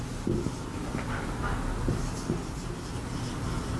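Marker writing words on a whiteboard: faint squeaks and scratches of the felt tip, with a few light taps as strokes begin.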